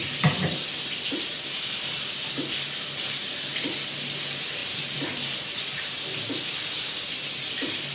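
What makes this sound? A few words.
water tap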